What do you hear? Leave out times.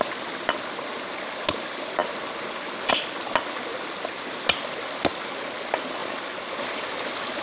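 Knife chopping lemongrass and a pale root on a round wooden chopping board: sharp knocks in runs of several quick strokes with pauses between, over the steady rush of a flowing stream.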